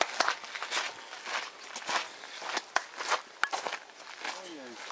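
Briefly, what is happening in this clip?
Footsteps crunching irregularly on a gravel road.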